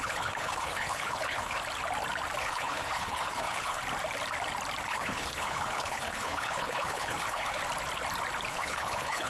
乾溪, Puli Township, Nantou County - Small streams
Stream sound, Small streams
Zoom H2n MS+ XY
Nantou County, Taiwan, 26 April 2016